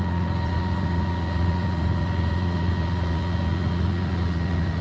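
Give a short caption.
Detroit 450 hp diesel engine of a Pierce Arrow ladder truck running steadily.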